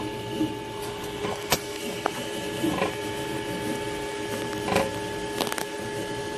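FDM 3D printer running a print: its motors hold a steady whine of several pitched tones, broken every second or two by short chirps and sharp clicks as the print head moves.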